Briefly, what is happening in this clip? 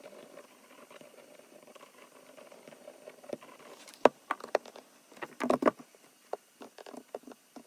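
Pen scratching on notebook paper.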